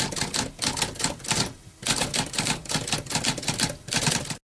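Typewriter keys clattering in a rapid run of keystrokes, with a brief pause about one and a half seconds in, then stopping abruptly just before the end.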